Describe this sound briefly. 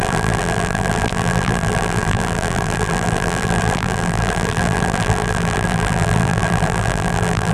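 Steady low rumble with a faint steady high tone, broken now and then by short sharp knocks of a basketball hitting the asphalt court.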